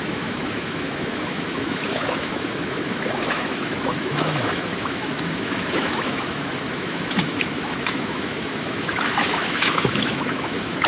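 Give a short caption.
Steady high-pitched drone of insects over the wash of a shallow creek, with scattered footsteps and twig snaps.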